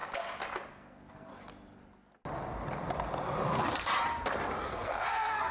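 Skateboard wheels rolling over paving and fading away, then, after a sudden cut, a skateboard rolling loudly on concrete with board clacks as a trick is thrown at a metal rail.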